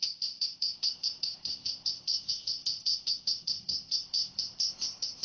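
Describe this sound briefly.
Lovebird's ngekek: a few short chirps.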